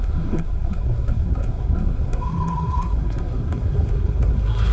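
A car's turn-signal indicator ticking steadily, about three ticks a second, heard inside the cabin over the low rumble of the engine and tyres.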